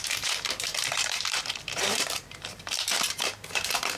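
Foil wrapper of a Pokémon TCG booster pack crinkling and crackling as hands work it open: a rapid run of sharp crackles in clusters, with short pauses about two and three seconds in.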